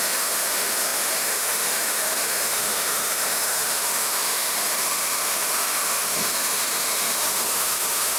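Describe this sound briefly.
Steady hiss of compressed air blowing through a Scorpion Whip Spinner air-whip nozzle as it spins inside a heating duct.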